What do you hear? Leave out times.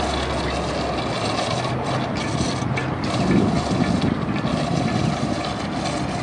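Steady rushing noise of riding a bicycle on a paved path: wind buffeting the microphone mixed with tyres rolling on asphalt.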